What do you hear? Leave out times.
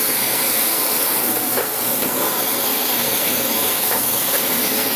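Landis surface grinder taking a light cleanup pass of about 1.5 thou on a tapered gib under coolant, with the table traversing on auto feed. It makes a steady, high hiss of wheel and coolant on the work, with a faint steady hum underneath and a few faint ticks.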